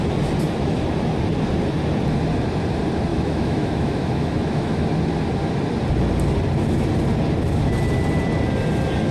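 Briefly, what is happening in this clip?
Steady low engine and road rumble heard from inside a moving double-decker bus.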